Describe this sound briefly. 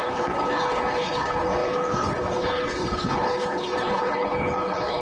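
Church bells ringing continuously, many tones overlapping into a steady peal.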